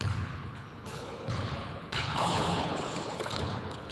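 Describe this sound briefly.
Basketball dribbling and bouncing on a hardwood gym floor, irregular thuds mixed with players' footsteps and shoe scuffs on the wood.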